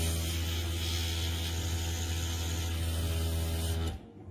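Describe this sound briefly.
Airbrush compressor motor humming with the hiss of air and paint spraying from the airbrush. It runs in bursts, starting and stopping.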